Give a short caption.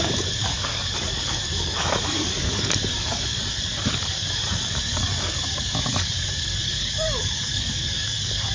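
Steady high-pitched insect buzzing, with scattered rustles and crackles of dry leaf litter as monkeys move over the ground and pick through the leaves.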